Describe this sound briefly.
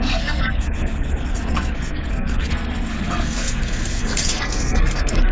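Steady rumble of an SJ X2000 high-speed train running at speed, heard from inside the carriage. Indistinct voices talk in the background.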